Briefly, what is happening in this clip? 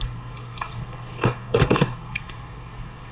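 Computer mouse and keyboard clicks.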